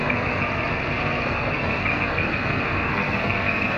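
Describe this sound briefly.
Scania P420LB truck's diesel engine idling steadily.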